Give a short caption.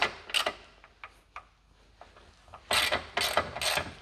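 Hand ratchet with a socket on an extension being worked on a bolt under a car: a few scattered clinks and clicks.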